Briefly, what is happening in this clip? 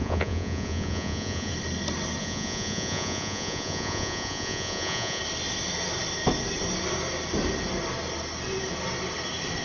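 Large triple-expansion pumping engine turning over on compressed air.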